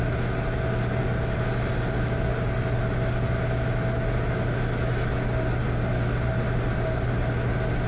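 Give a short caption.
An electric fireplace running with a steady hum.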